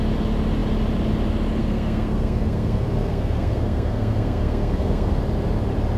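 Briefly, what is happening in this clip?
Cessna 182's engine and propeller running steadily in cruise flight, heard inside the cockpit: a constant drone with a steady low hum over the rush of air.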